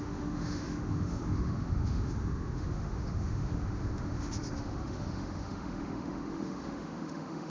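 Shimano Stradic 1000S spinning reel being cranked as a small fish is reeled in on ultralight tackle: a low rumbling whir with a faint hum that dies away about a second and a half before the end. A few short bird chirps sound over it.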